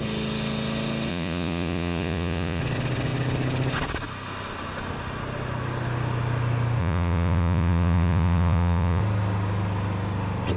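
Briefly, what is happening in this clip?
Exhaust of a 2004 Subaru Impreza WRX's turbocharged flat-four, running through a decat straight-through system with a back box, heard right at the tailpipe while driving. The note rises and falls under load and cuts out briefly several times before picking up again, with wind rushing past the tail of the car.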